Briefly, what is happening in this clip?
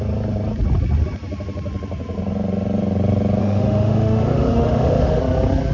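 Yamaha YZF-R25's 249 cc parallel-twin engine running through an aftermarket Tiger exhaust, its pitch climbing under acceleration and dropping back again and again as the bike is ridden and the throttle is opened and closed.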